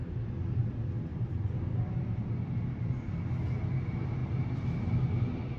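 Jet aircraft engines running: a steady low rumble with a high whine that grows stronger in the second half, then changes suddenly near the end.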